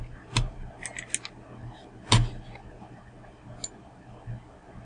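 A few sharp computer mouse clicks and scroll-wheel ticks, the loudest about two and a half seconds in, over a faint low room hum.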